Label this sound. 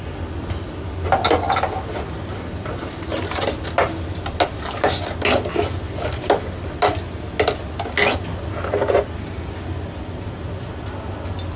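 pouring liquid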